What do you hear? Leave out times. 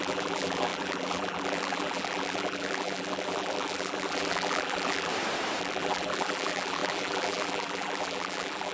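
Ocean surf breaking and washing ashore.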